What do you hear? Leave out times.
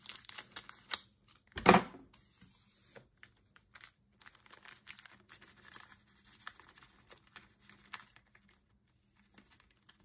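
Scissors snipping open a foil trading-card booster pack.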